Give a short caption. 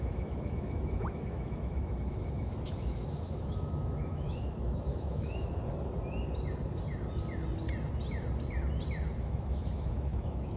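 Wetland ambience: birds chirping in quick repeated series of short falling notes over a steady low rumble.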